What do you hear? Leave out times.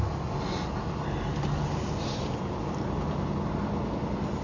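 Lorry's diesel engine running low inside the cab while the truck is manoeuvred slowly onto a loading bay.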